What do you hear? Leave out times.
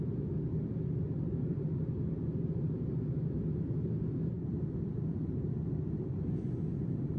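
Steady low rumble of airflow and engine noise inside the cabin of a Boeing 787-9 airliner in cruise.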